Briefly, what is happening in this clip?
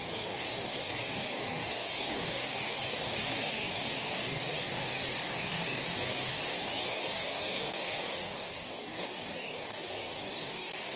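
OO gauge model passenger train running on the track close by, a steady rattling rush of its wheels on the rails.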